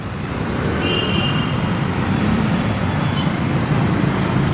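Steady city street traffic noise, a low rumble of motor vehicles, fading in over the first second, with a brief high tone about a second in.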